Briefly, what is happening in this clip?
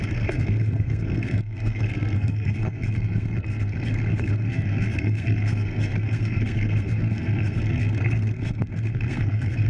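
Steady low rumble of road noise from a road bike climbing a dirt road, its tyres rolling on the packed earth and the frame's vibration picked up by the bike-mounted camera, with a fast, fine rattle.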